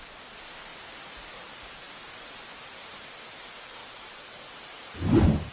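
Steady rushing noise of a man-made waterfall, with one short low thump about five seconds in.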